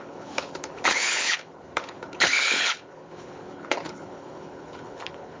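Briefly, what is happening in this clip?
DeWalt cordless power tool spinning out valve cover bolts in short bursts, about nine in all.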